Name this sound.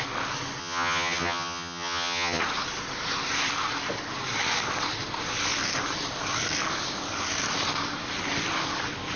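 plastering float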